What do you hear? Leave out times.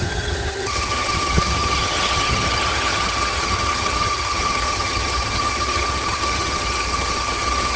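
Steady low hum and hiss with a constant high-pitched whine held for most of the stretch, unchanging throughout.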